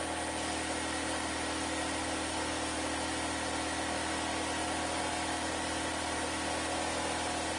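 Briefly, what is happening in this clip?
Small engine of a portable generator-welder running steadily at a constant speed, with a steady hiss over it.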